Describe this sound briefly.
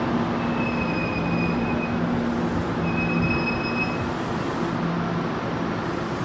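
Taiwan Railway EMU700 electric multiple unit slowing along the platform to a stop: steady rolling rumble of the cars with a steady electric whine.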